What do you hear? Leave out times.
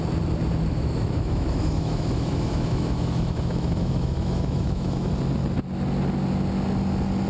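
Kawasaki ER-6n's 649 cc parallel-twin engine running at a steady cruise under heavy wind rush on a chest-mounted camera.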